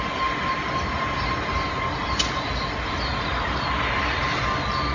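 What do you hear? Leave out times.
Pacific National 82 class diesel-electric locomotives, EMD 12-710 engines, running as the consist approaches slowly.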